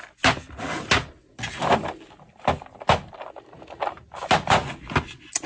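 Sharp clicks and clacks of hard plastic, about half a dozen spread over the few seconds, as plastic bead storage trays and their small clear containers are handled and tapped.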